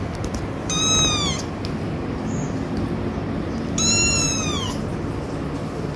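Kitten meowing: a brief faint cry at the start, then two long, high meows about three seconds apart, each dropping in pitch at its end.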